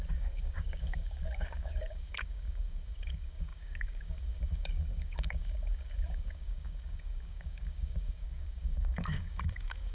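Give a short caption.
Muffled underwater noise picked up through an action camera's waterproof housing.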